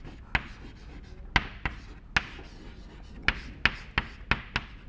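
Chalk writing on a blackboard: about ten sharp taps of the chalk striking the board at an uneven pace as letters are written, with faint scraping between them.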